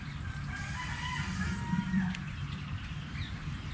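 A faint, distant bird call lasting about a second, wavering in pitch, over steady outdoor background noise.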